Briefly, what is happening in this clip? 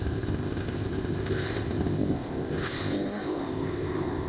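Dirt bike engines idling together, the nearest a Honda CR125 two-stroke.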